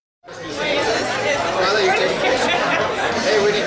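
Many people talking at once in a large room, a loud hum of overlapping chatter, cutting in suddenly about half a second in.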